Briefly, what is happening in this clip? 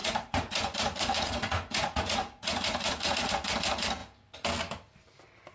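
Olympia SF Deluxe manual portable typewriter being typed on: rapid runs of sharp keystroke clacks as typebars strike the platen.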